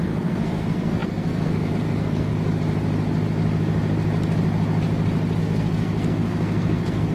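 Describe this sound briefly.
Tractor engine running steadily at a constant speed, pulling and driving a Gilibert Helix 7 manure spreader that is spreading manure.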